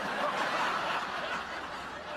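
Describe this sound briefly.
Audience laughing.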